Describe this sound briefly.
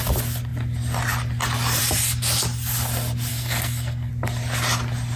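Paper pages of a book being rubbed and handled: continuous rustling with scattered sharp crinkles and taps.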